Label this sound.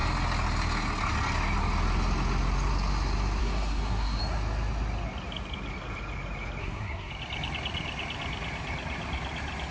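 truck engine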